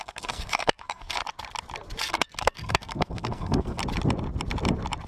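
Rapid, irregular knocks and rattles from a GoPro strapped in a homemade harness on a running Pembroke corgi, the camera jolting with each stride, with rumbling handling noise heavier in the second half.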